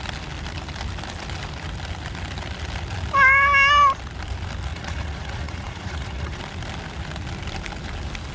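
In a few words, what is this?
cat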